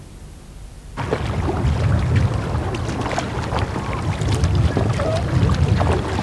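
A kayak being paddled: paddle blades splashing and water dripping and trickling, starting suddenly about a second in over a low rumble.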